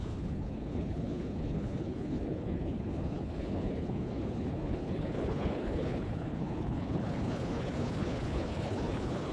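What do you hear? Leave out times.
Ocean surf breaking and washing over rocks: a steady rush of seawater.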